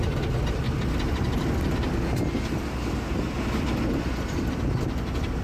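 Truck's diesel engine running and road noise, heard from inside the cab while driving: a steady low rumble.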